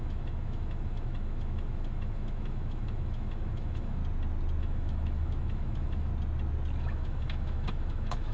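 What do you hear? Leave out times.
Heavy rigid truck's diesel engine running steadily, heard from inside the cab as a low drone.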